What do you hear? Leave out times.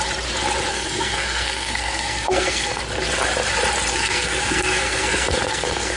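Kitchen tap water running into a soapy stainless steel sink while rubber-gloved hands scrub a plastic cup with a sponge.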